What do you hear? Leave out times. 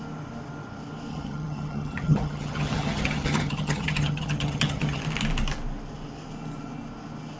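Typing on a computer keyboard.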